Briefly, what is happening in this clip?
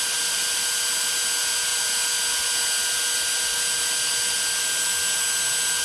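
DeWalt 611 router on an MPCNC LowRider2 CNC milling ¼-inch aluminium plate with an end mill: a steady high whine over the cutting noise.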